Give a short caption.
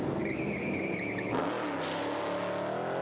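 Drag-racing cars' V8 engines, among them a 1993 Mustang LX Fox Body's Vortech-supercharged 347 cubic-inch V8, run steadily at the starting line.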